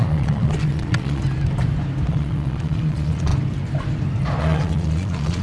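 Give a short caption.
Steady low drone of a boat's engine, with a few light knocks and clicks over it.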